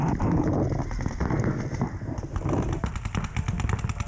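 Paintball markers firing in rapid strings, many sharp shots a second.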